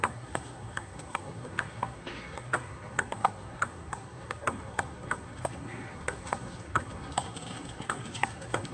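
Table tennis balls clicking off paddles and tabletops in rallies at two tables at once. The sound is a continuous run of sharp, slightly ringing pocks, about two to three a second, in an uneven overlapping rhythm.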